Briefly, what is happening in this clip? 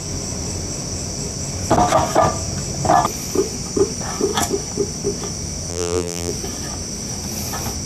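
Cordless drill boring into a metal bar in two runs.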